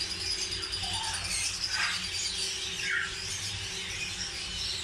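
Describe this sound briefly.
A group of budgerigars chattering, a dense continuous mix of high chirps, squeaks and short warbled notes.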